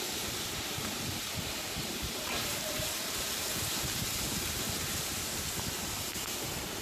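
Thin-cut potato strips sizzling steadily in hot oil in a non-stick kadai as they fry. A spatula knocks against the pan about two and a half seconds in, with a couple of faint ticks later, and the hiss drops away suddenly near the end.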